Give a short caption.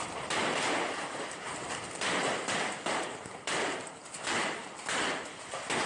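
Heavy hailstorm.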